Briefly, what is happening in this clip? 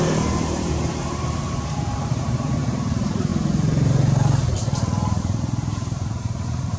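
Steady low rumble of motor-vehicle engines, swelling and easing several times, with faint voices under it.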